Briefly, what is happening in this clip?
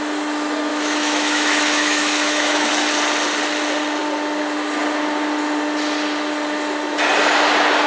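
Plastic injection moulding machine running on trial, its hydraulic pump motor giving a steady hum.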